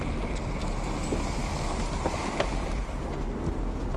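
Steady road and engine noise inside a moving car's cabin, a low rumble with a few faint clicks.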